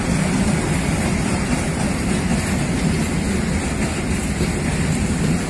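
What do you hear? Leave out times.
Empty container flat wagons of a freight train rolling past on the rails, a steady rumble of wheels on track.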